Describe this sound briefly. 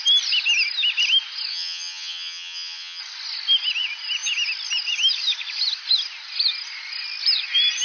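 Wild outdoor ambience.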